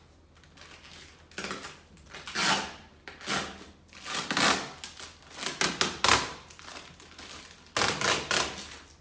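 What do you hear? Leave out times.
Thin clear plastic protective film being peeled and crumpled off a stainless-steel refrigerator door, crinkling and rustling in repeated irregular bursts.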